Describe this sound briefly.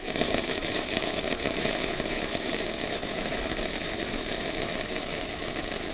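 Sasuke MIG welder running in gasless mode, its arc crackling and sputtering steadily as one continuous weld bead is laid.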